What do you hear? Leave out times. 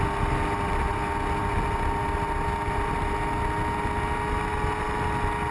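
Sport motorcycle's engine held at steady high revs flat out, with heavy wind rush.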